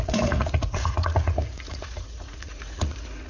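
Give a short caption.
Spoon stirring thick, lumpy cornmeal porridge in a stainless steel pot: wet sloshing with quick clicks as the lumps are worked out.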